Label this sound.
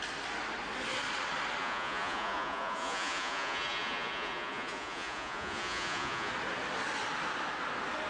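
ice skates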